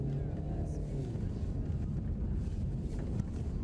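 Audi car's engine and tyres rumbling in the cabin as it is driven over a gravel off-road course, with wind buffeting the microphone.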